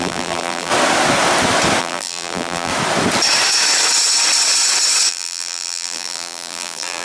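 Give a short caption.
Hand power drill boring a pivot hole through square steel tubing.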